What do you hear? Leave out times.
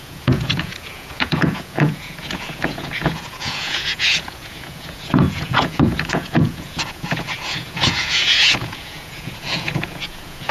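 Screwdriver of a Wenger RangerGrip 90 multitool driving screws into a kayak seat fitting, with hands and the tool handling the seat against the plastic hull: irregular clicks and taps broken by short scraping and rubbing stretches.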